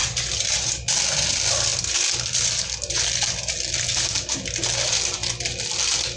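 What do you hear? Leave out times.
Aluminium foil crinkling and crumpling in irregular bursts as hands fold over the ends of a foil-wrapped parcel of soft dough and press it shut.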